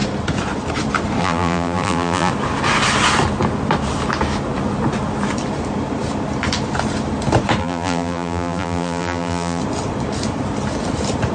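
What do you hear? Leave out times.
Paper handling: a mailed envelope and folded letter papers being taken out and turned over by hand.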